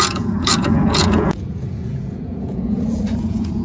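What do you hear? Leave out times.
Hand ratchet wrench clicking in quick runs of strokes while tightening the nut on a new sway bar link.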